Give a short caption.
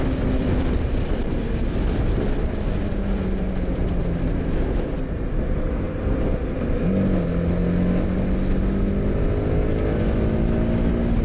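TVS Apache RR310's single-cylinder engine running at highway speed under heavy rushing wind noise, heard from the rider's position.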